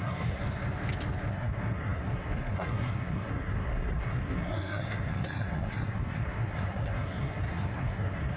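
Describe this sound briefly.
An engine idling steadily with a fast, even low pulse. Short high chirps and a few sharp clicks sound over it.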